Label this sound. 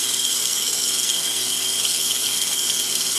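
toy motor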